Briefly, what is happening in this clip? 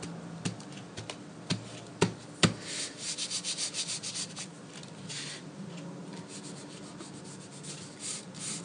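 Hands rubbing and smoothing paper on a cutting mat, pressing a red paper cutout down onto white card: long stretches of scratchy rubbing, with a few sharp paper taps and snaps.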